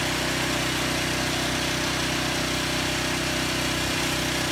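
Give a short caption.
Typhoon wind and heavy rain: an even, steady rush of rain and gusting wind, with a steady low hum underneath.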